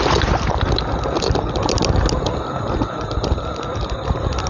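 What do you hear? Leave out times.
Fat-tyre e-bike ridden along a dirt track.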